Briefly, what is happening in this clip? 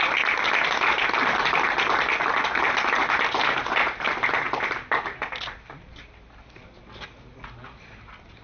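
Audience applauding.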